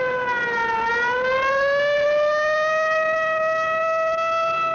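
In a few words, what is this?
siren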